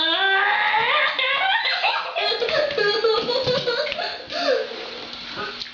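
A child laughing and giggling loudly, with a rising squeal at the start.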